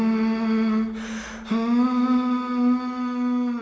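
A man humming one long, steady low note, stopping about a second in for a short breath and then picking the note up again slightly higher.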